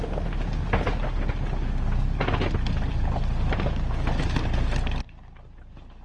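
Ford Bronco Everglades tyres crunching and cracking over loose shoreline rocks, with a steady low rumble underneath. The sound cuts off abruptly about five seconds in.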